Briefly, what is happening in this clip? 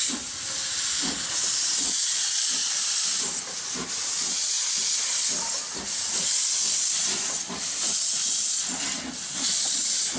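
2-6-0 steam locomotive blowing steam from its open cylinder cocks in a loud, steady hiss.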